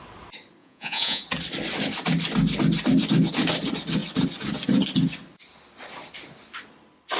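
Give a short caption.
Brass type plate rubbed back and forth over a flat metal plate with abrasive grit, being lapped flat: fast, even scratchy strokes.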